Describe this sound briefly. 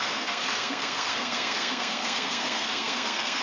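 Many large bells worn by a crowd of fur-costumed Klaubauf figures clanging together in a dense, continuous jangle as they move about.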